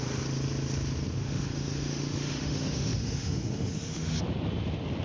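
Single-cylinder four-stroke engine of an old Yamaha Jupiter MX motorcycle running steadily on the move, under heavy wind noise on the microphone. The engine's hum fades about three seconds in, leaving mostly wind, and there is a sharp click about four seconds in.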